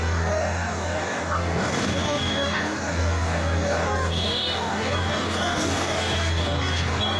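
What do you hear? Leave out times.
Crowd chatter over the steady low drone of a CAT excavator's diesel engine running during demolition, with a few sharp knocks.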